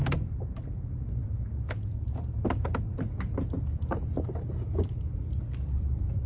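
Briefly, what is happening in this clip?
Irregular metallic clinks and clicks of car battery cable clamps and a hand tool as the clamps are fitted back onto the battery terminals.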